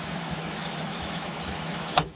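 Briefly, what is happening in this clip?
Kitchen handling sounds at a camper van's galley: clinks, knocks and scrapes of a moka pot, pots and utensils at a steel sink and gas stove, in several short stretches that change abruptly.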